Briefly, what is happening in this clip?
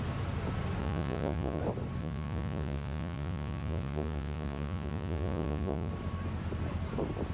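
Steady low drone of a ferry's engines, with wind buffeting the microphone.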